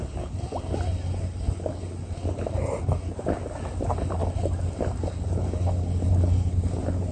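Shimano SLX 150A baitcasting reel being cranked on a retrieve, faint small clicks and rustles of the handle and line, over a steady low hum.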